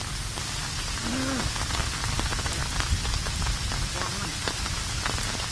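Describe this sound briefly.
Steady heavy rain falling on grass and muddy floodwater, with a low, uneven rumble of wind gusting on the microphone.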